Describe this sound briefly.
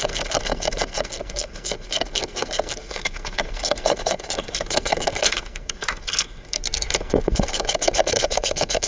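Socket ratchet clicking as it undoes the master cylinder mounting nuts on a C4 Corvette.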